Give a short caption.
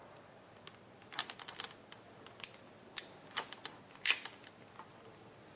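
Hand crimping tool crimping a pin terminal onto a wire: runs of sharp clicks as the handles are squeezed and released.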